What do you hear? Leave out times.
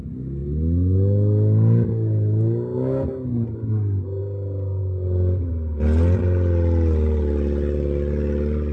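Opel Frontera 4x4's engine revving up and down under load as it crosses a shallow stream and climbs out onto the bank.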